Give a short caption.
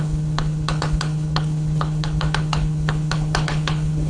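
Steady electrical mains hum, with irregular small clicks and taps scattered throughout and a few soft handling bumps.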